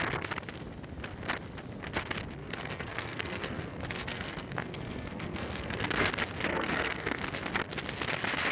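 Strong wind buffeting the microphone, with water rushing and splashing along the hull of a heeled sailing yacht beating close-hauled to windward. The splashing grows somewhat stronger past the middle.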